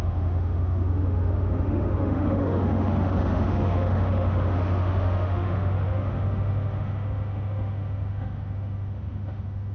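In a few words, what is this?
diesel locomotive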